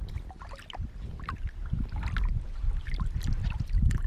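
Small waves lapping and splashing against a wading angler in choppy reservoir water, with wind rumbling on the microphone.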